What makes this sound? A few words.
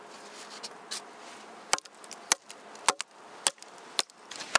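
chopping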